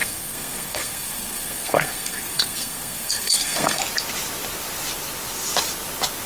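Soft, scattered clicks and taps, a dozen or so at uneven intervals, the sharpest about three seconds in.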